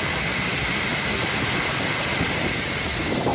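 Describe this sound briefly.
Wind rushing and buffeting over the microphone of a rider on a spinning Hurrican swing-arm fairground ride: a steady loud rush with an uneven low rumble beneath it.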